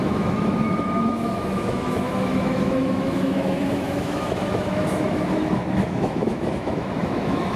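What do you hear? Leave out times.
Comeng electric multiple unit pulling out of the platform.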